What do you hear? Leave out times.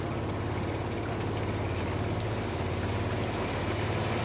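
5 hp Briggs & Stratton single-cylinder engine running steadily, driving the jon boat under way at an even speed.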